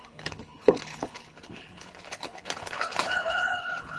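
A rooster crowing once: one long, held call starting about three seconds in. A few sharp clicks and knocks come before it.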